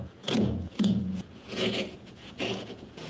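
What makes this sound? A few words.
band saw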